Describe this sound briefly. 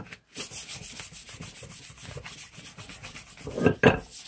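Steel hatchet head being hand-sanded with fine 1500-grit sandpaper.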